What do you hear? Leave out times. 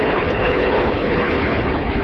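Airbus A350-900's Rolls-Royce Trent XWB turbofans at takeoff thrust as the airliner climbs out.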